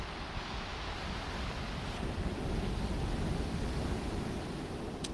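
Surf breaking and washing up a shingle beach, with wind buffeting the microphone; the wash swells and ebbs about halfway through.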